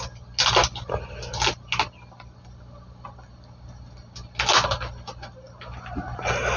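Scattered sharp clicks and a brief rustle of gloved hands handling small parts and wiring: a handful of clicks, the loudest about halfway through, and a short rustle near the end.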